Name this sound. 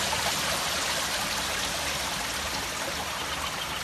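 stream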